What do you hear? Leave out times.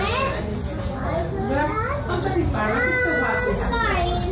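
Children's voices: kids chattering and calling out at play.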